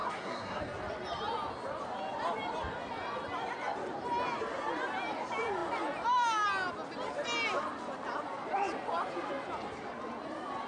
Cour, collège de Saint-Estève, Pyrénées-Orientales, France - Récréation, ambiance 2
Preneur de son : Etienne
March 2011